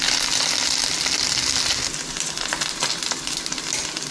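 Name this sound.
frying pan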